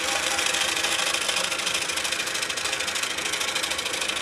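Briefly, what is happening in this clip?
Heavytech 6N40 mini rice mill with de-stoner and vibrating grader, belt-driven by a 3 hp motor, running through its milling demo: a steady mechanical hum with a fast, even rattle.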